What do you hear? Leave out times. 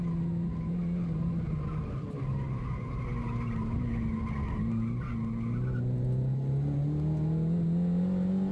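Opel Astra GSi engine at full effort through a lap, heard from inside the cabin.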